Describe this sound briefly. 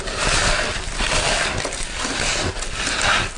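Close-up chewing and crunching of refrozen shaved ice, a dense run of crisp crunches that goes on without a break.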